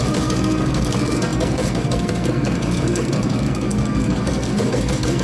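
Aquarium air pump humming steadily, with a continuous fizz of small clicks from an air-stone bubble curtain.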